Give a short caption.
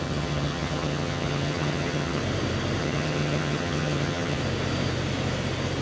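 Kenworth W990 semi truck's diesel engine idling, a steady low drone under an even rush of noise, heard up close at the front of the truck.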